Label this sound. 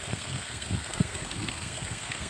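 river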